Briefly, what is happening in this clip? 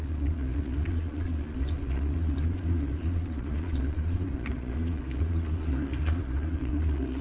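Steady low rumble of riding along a road, with constant light rattling and jingling of loose parts shaken by the ride.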